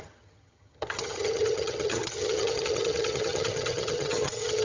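Model hit-and-miss engine catching on the first pull of its flywheel, with no choke, about a second in. It then runs with a fast, even clatter and a few sharp cracks.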